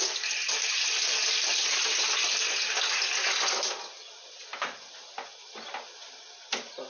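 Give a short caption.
Washing up in a stainless steel sink: water splashing and dishes clattering, in short bursts.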